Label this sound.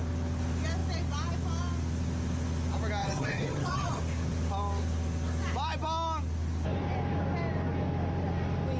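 train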